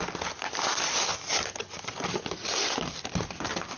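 Plastic packaging of a toy slime set crinkling and rustling as it is handled and opened, in irregular bursts with small clicks; the loudest bursts come about a second in and again near three seconds.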